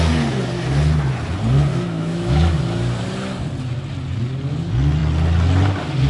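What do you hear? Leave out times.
Jeep Cherokee XJ engine revving hard, its pitch rising and falling again and again as the Jeep slides around on wet mud.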